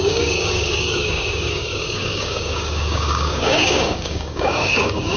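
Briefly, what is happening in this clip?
Toy garbage truck pushed by hand along a carpet: a rough whirring rasp of its plastic wheels rolling.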